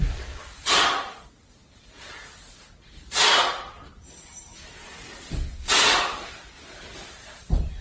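A man breathing out hard three times, about two and a half seconds apart, each a short rushing exhale, while doing dumbbell split squats. Soft low thumps come between the breaths.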